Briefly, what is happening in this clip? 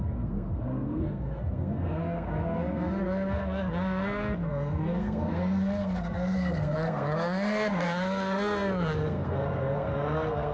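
Drift cars' engines revving up and down again and again as the cars slide sideways through turns, with tyre squeal, growing louder as the cars come closer.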